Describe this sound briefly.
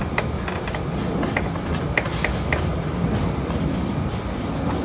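Crickets trilling steadily in a faint, high, unbroken drone.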